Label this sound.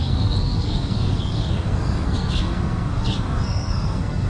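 bird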